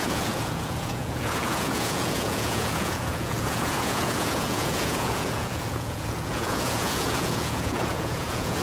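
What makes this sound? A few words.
ocean waves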